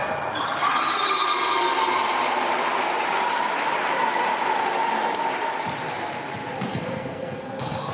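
Girls' volleyball players and spectators cheering and shouting together in an echoing sports hall as a point is won, swelling about a second in and easing off after about six seconds. Near the end the ball bounces a few times on the hall floor.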